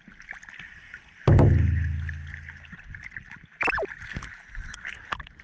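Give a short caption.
Choppy sea waves sloshing and splashing against a waterproof camera housing at the waterline, with irregular small splashes.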